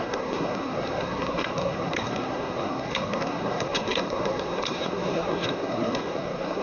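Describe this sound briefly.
Scattered faint clicks and taps as the plastic case of an opened TV antenna booster and its cables are handled, about a dozen spread irregularly, over a steady low hum.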